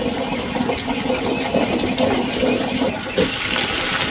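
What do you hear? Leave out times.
Food sizzling over a charcoal fire: meat hissing softly on a wire grill.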